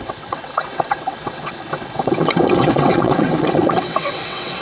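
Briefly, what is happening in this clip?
Scuba diver breathing underwater through a regulator: hissing inhalations alternate with rushes of exhaled bubbles, in slow cycles, with dense clicking and crackling between breaths.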